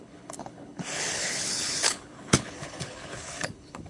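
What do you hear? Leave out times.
Power drill running in about four short bursts, its motor pitch wavering as it backs screws out of teak deck boards, with sharp clicks and knocks between the bursts.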